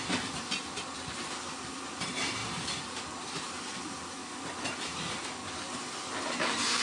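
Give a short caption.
Semi-automatic fly ash brick making machine in operation: a steady hum from its motor and pump with irregular metallic clanks and knocks as the mould and press work through a cycle.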